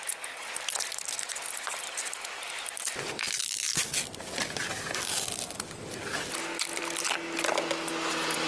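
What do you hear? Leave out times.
Plastic mould crackling and popping as it is flexed, split and peeled off a cured blue epoxy resin and jarrah wood casting.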